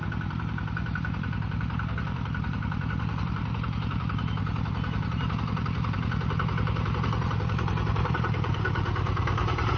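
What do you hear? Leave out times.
Single-cylinder diesel engine of a Kubota RT-120 Plus walking tractor running steadily under load while it pulls a plough through dry soil.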